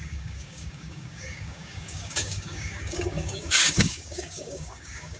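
Pigeons cooing in low, repeated calls, with a loud, brief noisy burst about three and a half seconds in.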